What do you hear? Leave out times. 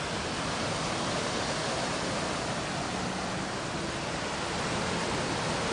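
Sea surf washing onto the beach.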